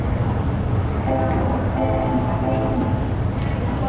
"Sunday afternoon with banjo, lol, bird and dog in the time of COVID19" Soundscape
Chapter LXIX of Ascolto il tuo cuore, città. I listen to your heart, city
Sunday May 17th, 2020. Fixed position on an internal terrace at San Salvario district Turin, sixty-eight days after (but day fourteen of phase II) emergency disposition due to the epidemic of COVID19.
Start at 3:29 p.m. end at 4:15 p.m. duration of recording 45’47”